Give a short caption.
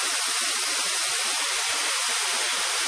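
Compressed air from a blow gun hissing steadily into a disc brake caliper's hose port, pushing the piston out of its bore.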